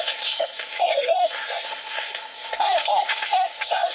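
A toddler's voice close by: a string of short, high-pitched, rising-and-falling squeals and babbles, pausing for about a second midway. There are small clicks mixed in.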